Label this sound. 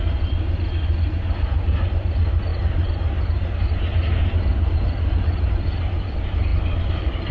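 train horn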